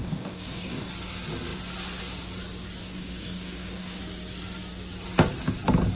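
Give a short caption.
Non-dairy butter sizzling steadily in a hot frying pan as it melts and starts to brown.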